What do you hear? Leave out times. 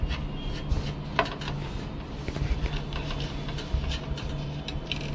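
Light scraping and scattered small clicks of epoxy being worked around a capillary tube joint on a freezer evaporator plate, over a steady low hum.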